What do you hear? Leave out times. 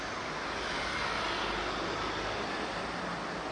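Fire engine siren on a slow wail.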